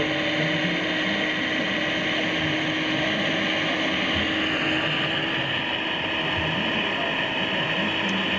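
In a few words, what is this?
RC excavator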